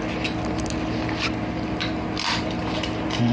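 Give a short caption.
Close-up eating sounds of fried fish eaten by hand: a few scattered soft smacks and crunches of chewing and picking at a fish head.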